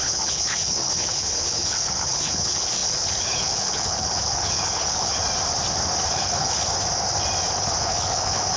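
Steady, high-pitched chorus of crickets chirring in late-summer field edges, with a few faint short chirps in the middle.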